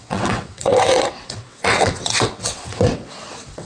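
Kitchen handling noises while smoothie ingredients and containers are moved about: a few scattered rubs and clatters, with a sharp knock about three seconds in.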